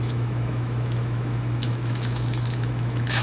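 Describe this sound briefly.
Trading-card pack wrapper being torn and crinkled open by hand, in short irregular rustles.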